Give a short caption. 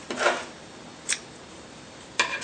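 Scissors snipping waxed sinew and handled on a tabletop: a few short, sharp snips and clacks.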